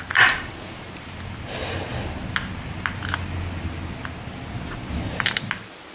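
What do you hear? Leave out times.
Small metal parts of an open spincast reel and a screwdriver clicking and tapping as a screw inside the reel body is set and turned to adjust gear lash. There are a few sharp clicks.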